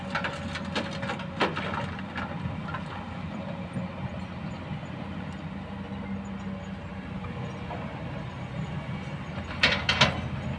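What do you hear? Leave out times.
Kobelco hydraulic excavator's diesel engine running at a steady drone while it works.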